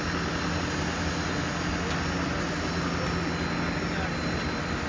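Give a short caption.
Steady machine noise on an airport apron from aircraft and ground vehicles, with a thin high whine running through it.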